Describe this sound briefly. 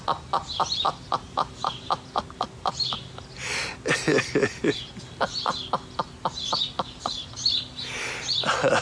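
A man laughing heartily as he lets out a held breath.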